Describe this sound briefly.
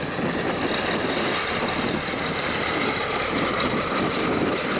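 Steady engine noise from a tugboat working alongside a large container ship, with wind on the microphone.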